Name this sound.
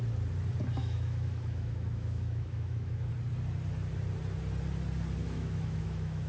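vehicle engine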